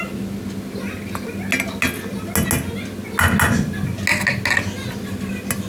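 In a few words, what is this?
measuring cup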